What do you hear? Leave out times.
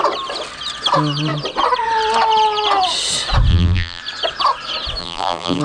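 A brood of young chicks peeping constantly.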